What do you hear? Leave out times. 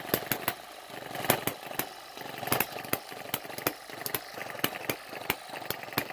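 Eachine ET1 single-cylinder hit-and-miss model engine running on its own, firing sharp pops at uneven intervals between coasting strokes, over a steady mechanical clatter from its valve gear and flywheels.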